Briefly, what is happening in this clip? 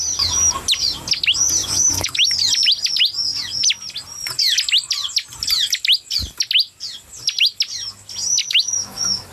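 Bar-winged prinia (ciblek) singing: a fast, near-continuous run of high, sharp downslurred notes with a few brief pauses. A few short knocks are heard among the notes.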